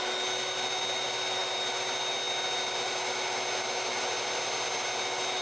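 Craftsman 3x21-inch variable-speed belt sander running steadily at speed, a steady motor whine over the rush of the belt.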